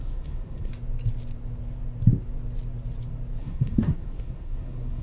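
Light scattered clicks and scrapes of small metal parts: a mini screwdriver pushing drag washers out of a fishing reel's brass main gear, and the washers being set down on the bench. Two soft knocks, about two and four seconds in, over a steady low hum.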